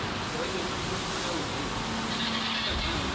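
Injection moulding machine closing its 24-cavity preform mould, with steady machine noise throughout. A steady low tone comes in about halfway, and a short hiss comes near two and a half seconds in.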